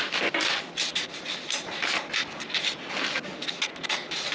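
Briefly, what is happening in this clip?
Irregular small metallic clicks and scrapes of bolts, washers and nuts being fitted by hand into the holes of a steel workbench frame.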